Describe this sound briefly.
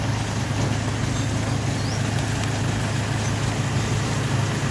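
A steady low mechanical hum, like a motor running, holds an even pitch throughout under a haze of outdoor background noise.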